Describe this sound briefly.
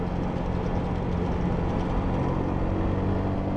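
Motorcycle engine running at a steady cruise, its pitch drifting slightly, heard from the rider's seat under a continuous rush of wind noise.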